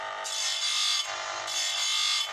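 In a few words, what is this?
bench grinder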